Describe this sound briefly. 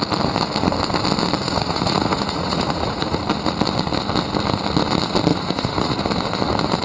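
Stick (SMAW) welding with a 1/8-inch 6013 electrode: the arc crackles and sizzles steadily and loudly.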